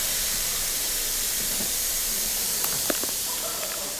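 Seoul Metro Line 5 subway train running between stations, heard from inside the carriage as a steady rushing noise that eases off slightly after about two and a half seconds. A faint click comes about three seconds in.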